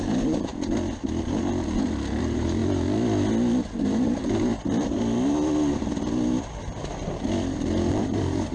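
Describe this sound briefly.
Beta RR enduro motorcycle engine being ridden hard off-road, revving up and down with constant throttle changes and brief dips whenever the throttle is closed.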